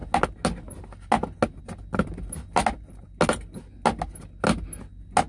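USB charger socket being pushed and twisted into a tight-fitting hole in a truck's plastic dash panel: an irregular run of sharp plastic clicks and rattles.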